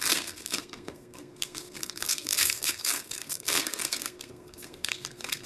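Foil trading-card pack wrappers crinkling in irregular crackles as hands open the packs, with a faint steady hum underneath.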